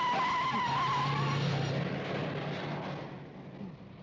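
A car pulling away hard from a standstill, its tyres squealing with a wavering pitch for about a second and a half, then the engine and road noise fading as it drives off.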